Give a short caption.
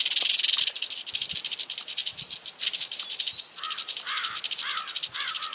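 Rattlesnake shaking its raised tail rattle.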